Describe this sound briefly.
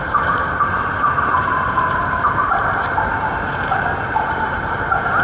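Street ambience at a busy pedestrian crossing in the rain: a steady wash of noise from rain and wet traffic, with scattered short high tones and a few small clicks over it.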